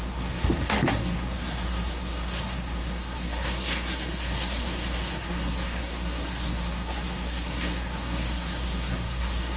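Dry sphagnum moss rustling softly as handfuls are dropped and pressed into a plastic tray, over a steady low hum. A single sharp knock comes about half a second in.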